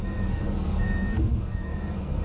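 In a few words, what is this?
excavator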